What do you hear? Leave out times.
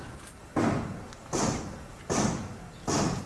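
Footsteps crunching through a thick layer of dry, curled plant litter at a steady walking pace.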